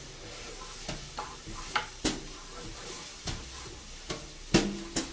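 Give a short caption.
Graphite crayon striking and scraping the drawing paper in quick strokes: a string of irregular sharp taps.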